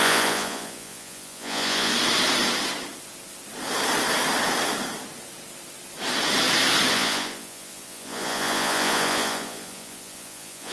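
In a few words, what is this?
breathing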